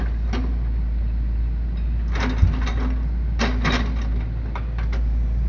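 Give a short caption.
Excavator engine running with a steady low drone while its grapple handles logs, with repeated bursts of wooden knocking and clattering as logs are gripped and set down.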